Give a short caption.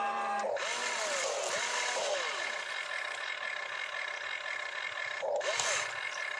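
Small electric motors of a toy RC excavator whining as the boom, arm, bucket and turntable move, the whine switching on and off and changing pitch as different functions start and stop.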